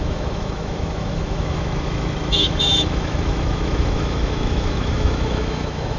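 Motorcycle riding along a city road: steady low engine rumble and road and wind noise. About two seconds in come two short high-pitched toots in quick succession, like a small vehicle horn.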